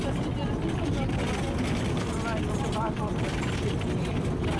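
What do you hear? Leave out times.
Inside a moving LAZ-695N bus: its ZiL-130 V8 petrol engine running at road speed under a steady, loud rumble of tyre, road and body noise.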